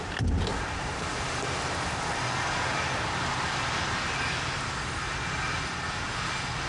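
A single heavy thump about half a second in, with a few light clicks around it, over a steady low hum.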